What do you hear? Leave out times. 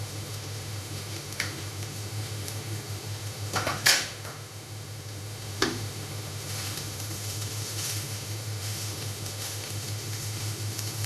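Buttered rice frying in a pan, sizzling steadily as a silicone spatula stirs and tosses it.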